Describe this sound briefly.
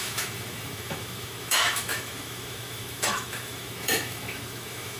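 Feet stepping on a hard floor: four sharp taps at uneven intervals.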